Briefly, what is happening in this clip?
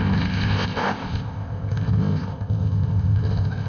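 Lifted mud-bogging pickup's engine running loud.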